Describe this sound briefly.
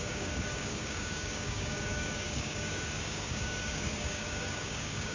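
Ryko Pulse automatic car wash gantry running over a car: steady hiss of water jets with a faint machine whine underneath.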